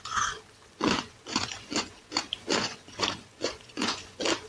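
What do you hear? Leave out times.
Close-miked crunchy biting and chewing of a crisp, crumb-coated dessert: a fast, irregular run of sharp crunches with brief pauses, over a faint steady hum.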